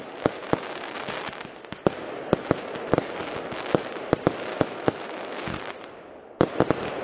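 Aerial fireworks going off in quick succession: a string of sharp bangs over a steady crackling hiss from the bursting stars, with a cluster of louder bangs about six and a half seconds in.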